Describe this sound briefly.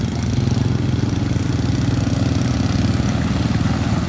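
Small 50cc dirt bike engine running as it is ridden around.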